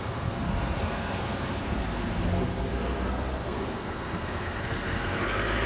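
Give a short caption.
Blackpool electric tram running on its track: a steady low rumble and hum.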